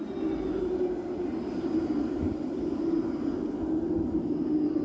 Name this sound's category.
Soundscapes > Urban